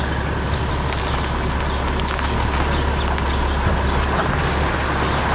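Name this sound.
car engine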